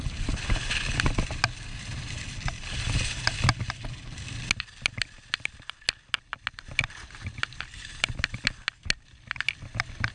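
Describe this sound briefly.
Skis running fast over hard-packed snow: a steady scraping hiss under a low rumble of wind on the microphone, with many sharp clicks and clatters from the skis.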